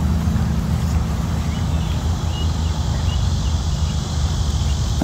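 Outdoor ambience: a steady low rumble of wind on the phone's microphone, with faint high bird chirps and one sharp click a little over four and a half seconds in.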